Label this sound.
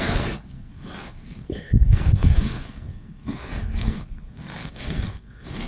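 ice crunching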